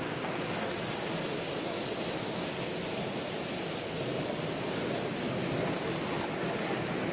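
Steady, even rumble of HO-scale model trains running on the layout's track, blended with the general din of a busy exhibition hall.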